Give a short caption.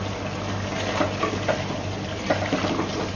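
Tomato and spice masala sizzling and bubbling in an aluminium pot as raw chicken pieces are added and stirred in with a slotted spoon.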